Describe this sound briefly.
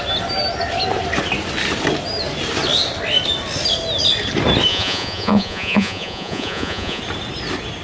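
Small birds chirping and calling continuously in short rising and falling notes, with a few sharp clicks and knocks.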